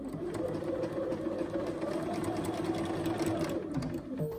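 Electric sewing machine stitching a seam through pinned quilt pieces: the motor speeds up, runs steadily for about four seconds, then slows and stops, with a short beep near the end.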